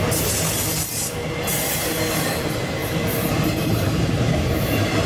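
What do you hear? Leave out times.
Intermodal container cars of a freight train rolling past at speed.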